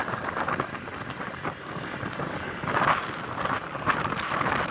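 Wind buffeting the microphone on a moving motorbike, a rough rushing noise with stronger gusts about three seconds in and again near the end.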